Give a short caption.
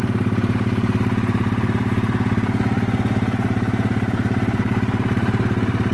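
Yamaha Grizzly 700 ATV's single-cylinder four-stroke engine running steadily, kept running so the stator's AC output can be measured.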